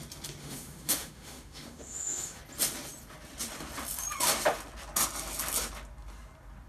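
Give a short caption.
Dutch Shepherd puppies scrambling up a steep hanging board: many quick claw clicks and scratches on the board, with a few short high whimpers.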